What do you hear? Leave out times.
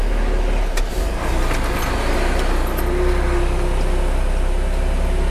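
Heavy truck's diesel engine running while it drives slowly, with a steady low rumble whose pitch rises and falls as it speeds up and slows.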